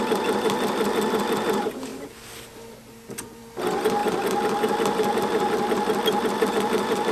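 Sewing machine stitching through a quilt with a walking foot at a steady pace, with a slight squeak from the walking foot, a sign of a spot on the foot that still needs oil. The machine stops about one and a half seconds in, starts again about two seconds later, and eases off near the end.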